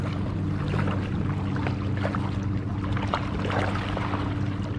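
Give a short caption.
Boat engine running steadily, a low even hum.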